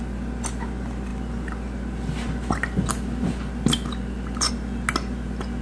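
Plastic bottle of white glue squeezed hard upside down to empty it into a cup: scattered wet squelches and clicks as glue and air sputter from the nozzle, most of them in the middle of the stretch.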